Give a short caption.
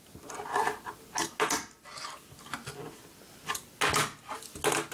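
Tech Deck fingerboard being flipped and landed on a wooden table by fingers: irregular sharp clacks as the little board pops and lands, with short scrapes in between.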